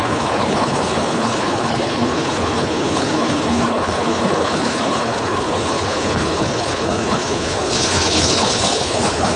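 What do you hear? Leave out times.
N700-series Shinkansen train pulling out of the station and running past, a steady rumble with clickety-clack from the wheels.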